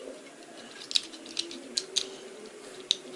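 Plastic Lego block toy train pushed slowly by hand along a plastic track, giving faint scattered clicks as the wheels and blocks knock on the rails and sleepers.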